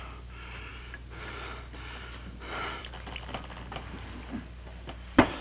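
A man breathing heavily, several audible breaths about a second apart, over a low steady hum. A single sharp knock near the end is the loudest sound.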